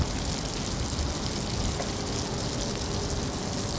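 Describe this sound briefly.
Steady, even rushing of water, like rain falling.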